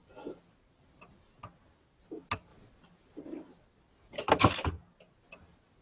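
Scattered light clicks and taps from hands handling a copper-wire coil assembly on a glass tabletop, with a louder rattling clatter of several clicks about four and a half seconds in.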